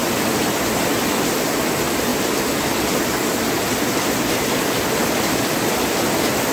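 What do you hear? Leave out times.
Heavy rain pouring down, a steady unbroken hiss that keeps the same level throughout.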